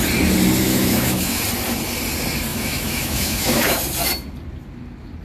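Pressurised water from a pistol-grip garden hose nozzle spraying into a window air conditioner's blower housing, rinsing out slime: a steady hiss that cuts off suddenly about four seconds in as the trigger is released.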